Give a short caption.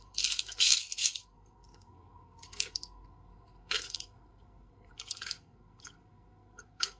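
Small round hard candies rattling and clicking against the plastic inside a toy Minion candy dispenser as it is turned and tipped by hand, with scattered single clicks and a few longer rattling bursts.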